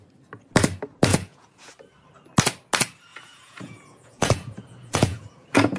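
Pneumatic brad nailer firing brads into wood: about nine sharp shots at an uneven pace, often in pairs about half a second apart, as a round plywood disc is nailed to the end of a beam.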